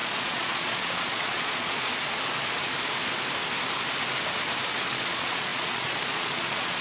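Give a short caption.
Steady, unbroken rush of flowing water, even in level, with no distinct events.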